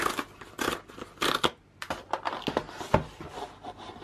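The perforated cardboard tear strip of a corrugated mailer box being ripped off in several quick tearing pulls, followed by lighter scraping and rustling of the cardboard being handled.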